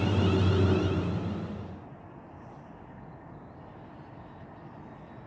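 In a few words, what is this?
train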